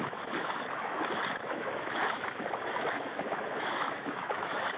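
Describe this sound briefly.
Water sloshing and splashing as a person wades through shallow marsh water.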